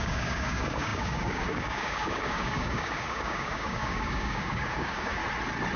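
Steady low rumble of tyre and wind noise inside the cabin of a 2019 Cadillac CTS AWD holding a steady 50 mph.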